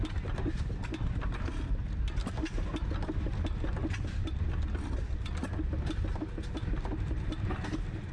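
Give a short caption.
Antique stationary gas engines running, a steady mechanical clatter of many quick clicks over a low rumble. The first is a red International Harvester engine with its flywheel turning.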